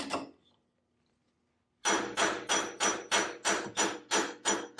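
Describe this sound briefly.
A mallet driving a flathead screwdriver against the notched spring preload collar of a Fox coilover shock, turning it to tighten the spring.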